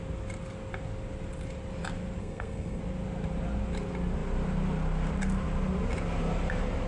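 Kitchen knife mincing celery leaves on a wooden cutting board: light, irregular taps of the blade on the board, over a steady low hum.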